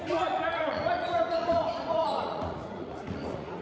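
A basketball being dribbled on a hardwood court in a large, echoing gym, with players' voices calling out over it.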